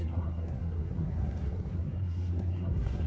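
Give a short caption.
Volvo multi-axle coach's engine running steadily at cruising speed, heard inside the driver's cab as a loud low drone.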